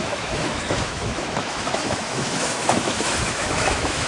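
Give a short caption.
Heavy wind buffeting the microphone over the rush and slap of choppy waves on open water.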